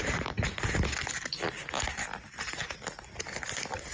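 Light crinkling with scattered small clicks and ticks from handling an insulin pen needle's peeled seal and its plastic cap.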